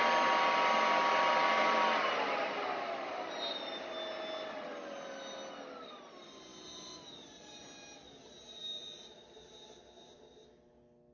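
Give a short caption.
A 28 V 100 A automotive alternator converted to a brushless motor, driven by a hobby ESC, whining as it spins. Its pitch slides down and up as the speed is changed.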